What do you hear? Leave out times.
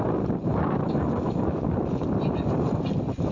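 Steady wind rushing over the microphone aboard a ship under way at sea, a dense rush with no clear engine beat.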